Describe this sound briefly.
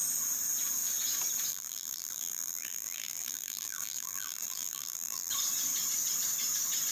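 Steady high-pitched chirring of crickets, unbroken throughout, with faint scattered clicks and chirps over it.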